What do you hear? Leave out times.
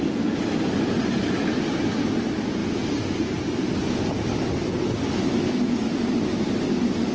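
Container wagons of a freight train passing at speed beside a station platform: a loud, steady rumble of wheels on rails.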